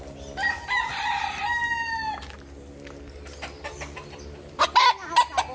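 Native rooster crowing once, one long call of about two seconds, followed about four and a half seconds in by a quick run of short, loud clucks.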